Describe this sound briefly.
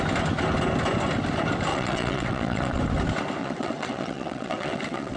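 Single-cylinder diesel engines of two-wheel tractors (Kubota ZT140 type) chugging at a fast steady beat as they pull loaded trailers.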